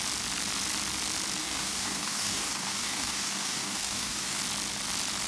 Soundscapes > Other
Ten minutes at: The Power Plant second placement
Field recording taken beneath the towers of a power plant adjacent to its dam. The foreground is the crackling sound of electricity passing through the cables, surrounded by the sounds of nature: grasshoppers, cicadas, crickets, and a few cars in the distance.
cicadas, crickets, electricity, field-recording, grasshopper, insects, lightning, nature, powerplant, summer